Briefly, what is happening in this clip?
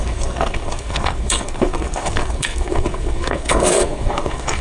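Eating sounds: wide, chewy Chinese glass noodles and rice cakes in thick spicy sauce being slurped and chewed, with chopsticks clicking and scraping in the plastic container.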